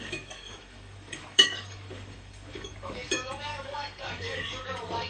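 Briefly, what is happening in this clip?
Metal forks scraping and clinking on plates as two people eat noodles.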